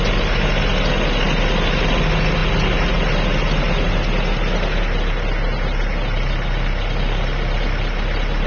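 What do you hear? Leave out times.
A steady drone of an engine or heavy machinery running with a low hum.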